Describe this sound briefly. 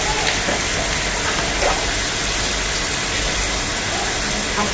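Kitchen faucet's spray head running, a steady hiss of fine streams of water falling into the sink basin.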